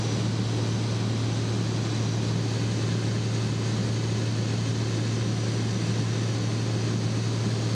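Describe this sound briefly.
Light aircraft's piston engine and propeller droning steadily in cruise, heard inside the cabin as a constant low hum under a wash of noise.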